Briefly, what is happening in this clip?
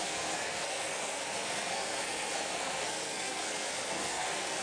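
Steady rushing air in a spray-painting booth: compressed-air spray guns misting the chrome solution over the booth's ventilation. The hiss holds at an even level without a break.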